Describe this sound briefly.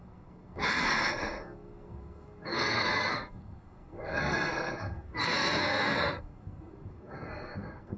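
A sick girl breathing heavily in bed.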